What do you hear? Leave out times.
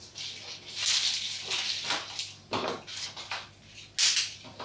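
Rustling of tulip leaves and flower stems being handled and set into a potted arrangement, with a few short clicks.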